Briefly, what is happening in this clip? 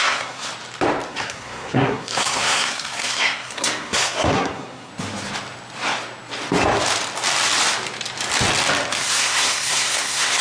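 Hand sanding across the bare steel of a Citroën DS trunk lid during dent repair: long spells of quick back-and-forth rubbing strokes.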